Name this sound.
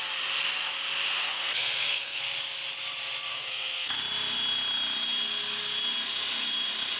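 grinder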